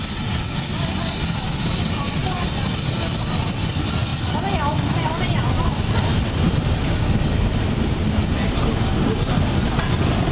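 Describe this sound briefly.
Vintage wooden railway carriages rolling slowly past a platform behind a steam locomotive, with a low rumble and a loud, steady hiss.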